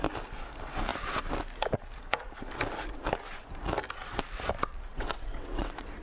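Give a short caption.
Shaved ice dusted with matcha powder being bitten and chewed up close: a dense, continuous run of crackling crunches.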